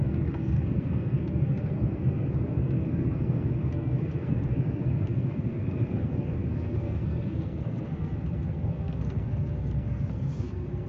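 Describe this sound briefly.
Coach bus on the road, heard from inside the passenger cabin: a steady low engine and road rumble.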